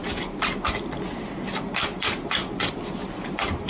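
A deck of tarot cards being shuffled by hand, overhand: a string of soft, irregular flicks and slaps of card against card, with a few sharper ones about halfway through and near the end.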